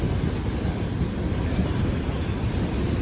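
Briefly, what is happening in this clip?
Freight train of tank cars and boxcars rolling past close by.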